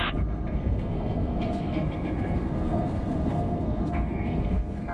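Inside the cabin of an Airbus A350-900 on its landing rollout: a loud, steady rumble of the wheels on the runway mixed with the noise of its Rolls-Royce Trent XWB engines.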